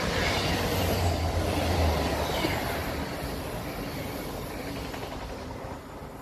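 GWR Hitachi Intercity Express Train running past along the platform, with wheel-on-rail noise and a low hum from the train, loudest a second or two in and then dying away as its rear end goes by.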